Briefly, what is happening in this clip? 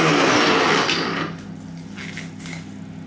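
Electric countertop blender pureeing cooked broccoli and wine, its motor whirring with a wavering pitch as the load shifts.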